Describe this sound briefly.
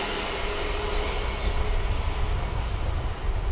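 South Western Railway electric multiple unit pulling out of the station, its traction motors giving a high whine that shifts in pitch as it gathers speed over the run of the wheels on the rails.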